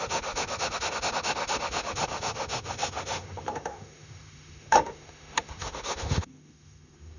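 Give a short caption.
A peeled onion being grated on a stainless-steel box grater: fast, rhythmic rasping strokes in two long runs with a brief pause between them.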